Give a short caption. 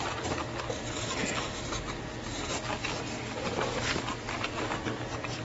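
Pencil scratching faintly across sketchbook paper in short drawing strokes.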